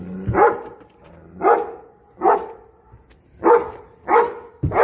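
A dog barking: six short, sharp barks at uneven intervals of about half a second to a second.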